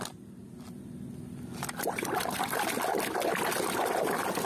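A hand swishing and splashing in a plastic basin of muddy water, starting about one and a half seconds in after a quieter stretch with a few light clicks.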